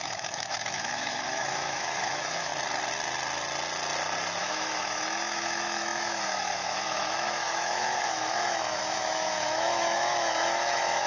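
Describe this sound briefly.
Two-wheel-drive pulling tractor's engine running at full throttle as it drags the weight-transfer sled down the track, a loud, high-pitched scream.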